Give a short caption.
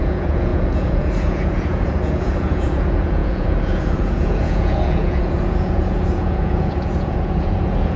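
A steady low rumble of background noise with a faint, even hum in it.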